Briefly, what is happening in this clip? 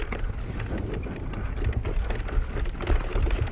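Mountain bike riding down rough dirt singletrack: tyres rumbling over the ground and the bike rattling with many small knocks.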